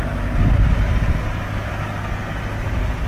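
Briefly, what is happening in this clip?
Mitsubishi L200 pickup's engine running at low revs as it crawls down a steep dirt slope and rolls on slowly, with wind buffeting the microphone in irregular low gusts.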